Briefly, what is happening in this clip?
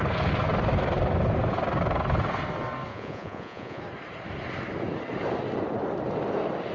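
Airbus EC120B helicopter flying a display, its rotor beating loudly.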